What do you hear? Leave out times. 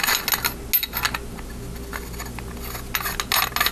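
Metal lightsaber hilt parts being handled and screwed together: scattered clicks and taps, with three runs of rapid clicking as the threaded sections are turned.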